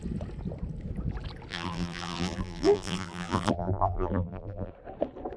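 Shallow seawater sloshing and splashing against a wading angler and his camera. About one and a half seconds in there is a louder rush of splashing for roughly two seconds, then gurgling as the camera dips under the surface.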